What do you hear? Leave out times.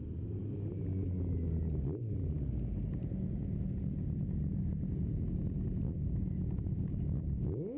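Sport motorcycle engines idling in a group at a standstill.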